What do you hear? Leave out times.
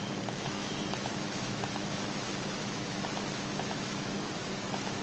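A steady, even hiss of background noise with a faint low hum, broken by a few faint short clicks.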